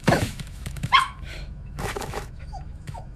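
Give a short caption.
A dog giving four short, high yips, mixed with several dull thumps.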